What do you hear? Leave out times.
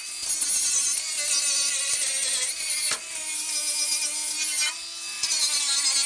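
Cordless angle grinder running against steel body panels. Its whine shifts in pitch several times.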